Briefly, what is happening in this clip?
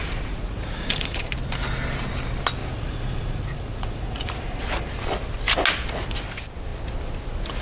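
Metallic clicks of a Crosman Legacy 1000 multi-pump air rifle being handled and reloaded between shots, its bolt worked and a pellet loaded.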